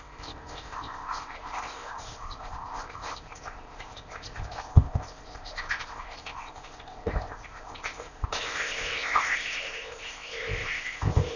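Hands mixing and kneading crumbly egg-noodle dough in a stainless steel bowl: a scratchy, rustling scraping with scattered light knocks against the metal. About eight and a half seconds in, a louder steady hiss comes in, with a faint flat tone that breaks off several times.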